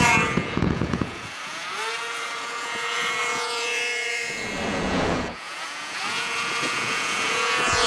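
Twin-propeller RC model airplane flying low passes, its motor and propeller whine dropping in pitch each time it goes by. It passes three times: right after takeoff, again about halfway through and once more near the end.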